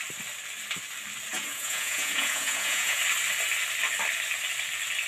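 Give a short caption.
Cubed potatoes sizzling as they fry in hot mustard oil in an aluminium kadai, stirred with a metal spatula.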